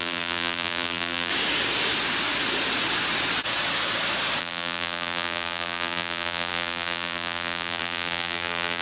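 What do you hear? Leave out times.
Pressure washer spraying a high-pressure fan of water onto concrete bleacher floors, rinsing off loosened paint chips: a loud, steady hiss.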